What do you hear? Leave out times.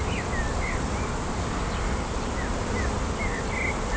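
A honeybee colony in an opened box hive buzzing steadily, thousands of bees covering the combs they are building.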